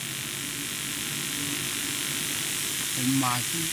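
A steady low hum and hiss of the amplified hall during a pause in an elderly man's talk. He speaks one short phrase a little after three seconds in.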